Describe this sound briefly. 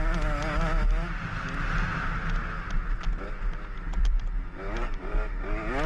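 Dirt bike engine revving hard while racing on a motocross track, its pitch climbing through each gear and dropping at the shift, again and again. A constant low rumble of wind buffets the helmet-mounted microphone.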